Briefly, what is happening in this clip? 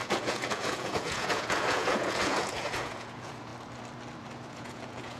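Sterile grain rattling and shifting inside a spawn bag as the bag is shaken and mixed by hand to break the agar wedges into fragments and spread the mycelium through the grain.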